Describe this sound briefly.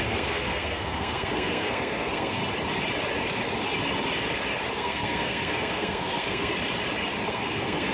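Diesel-hauled passenger train passing close by at speed.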